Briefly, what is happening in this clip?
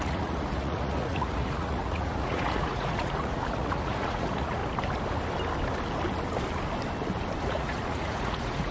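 Steady rush of moving water with small scattered splashes and drips.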